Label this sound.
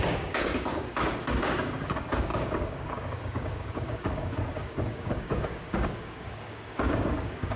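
car exhaust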